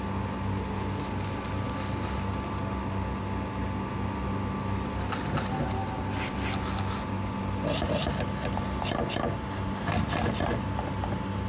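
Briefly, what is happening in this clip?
A steady mechanical hum with a few fixed tones runs throughout. Short scraping and rubbing sounds of pencil and paper handling come now and then.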